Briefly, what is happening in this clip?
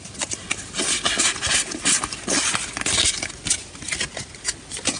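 Pokémon trading cards sliding and flicking against each other in the hands as cards are moved to the back of a pack: quiet soft clicks and rustles.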